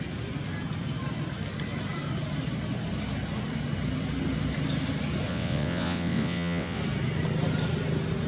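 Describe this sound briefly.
Outdoor background noise: a steady low rumble like road traffic with indistinct voices mixed in, slowly growing louder.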